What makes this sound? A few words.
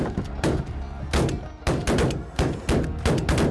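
shotgun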